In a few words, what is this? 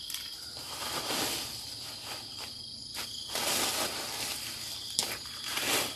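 insects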